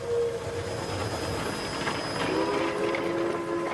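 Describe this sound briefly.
Steam locomotive whistles blowing long, held blasts, the pitch stepping slightly as the whistle is worked.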